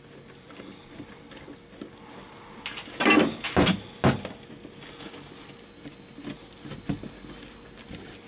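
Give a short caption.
Scattered taps, clicks and scrapes of a hand and screwdriver working inside a PVC pipe set in plywood.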